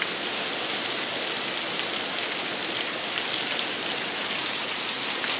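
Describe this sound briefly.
Steady heavy rain falling, an even hiss of rain on surfaces.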